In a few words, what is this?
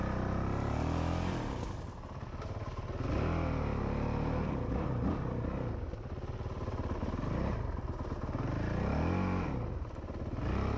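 dirt bike engine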